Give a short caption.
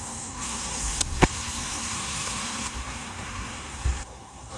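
A knife cutting thin fish cakes on a wooden cutting board: a long run of sharp, irregular strokes.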